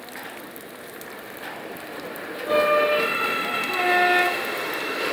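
Hyundai Rotem HRCS2 electric train approaching and running past along the platform, its noise growing louder. About two and a half seconds in it sounds its horn for about two seconds, two notes one after the other, the second lower.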